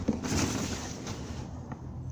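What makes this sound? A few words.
paper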